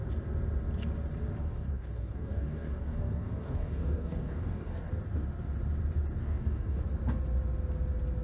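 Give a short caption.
Car driving at low speed: a steady low rumble of engine and tyres, with an engine hum whose pitch drifts gently up and down, and a couple of brief knocks.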